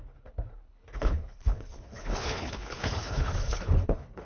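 RC crawler truck tumbling down a rock face, heard from its own onboard camera: a run of knocks, scrapes and rattling impacts. The clatter is densest in the middle, with two sharp hits near the end.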